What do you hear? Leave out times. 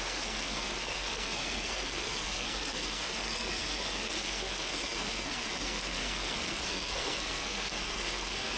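Running water of a stream: a steady, even rush with no change in level.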